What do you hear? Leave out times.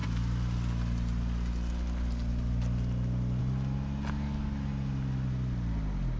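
Harley-Davidson V-twin motorcycle engine running.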